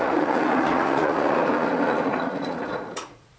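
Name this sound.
miniature locomotive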